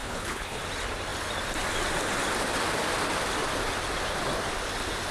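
Small surf washing up onto a sandy beach, one wave swelling and easing off about one and a half to two and a half seconds in.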